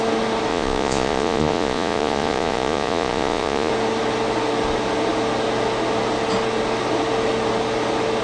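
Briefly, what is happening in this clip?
Steady electrical hum with a fan-like rush from a running kitchen appliance, with a few faint clicks and knocks.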